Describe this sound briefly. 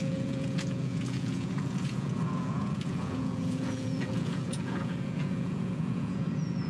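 Excavator's diesel engine running under load, heard from the cab, with a pitched whine that comes and goes as the hydraulics work the boom and bucket. Over it come repeated sharp cracks and snaps of branches, roots and stumps breaking as the bucket tears up brush.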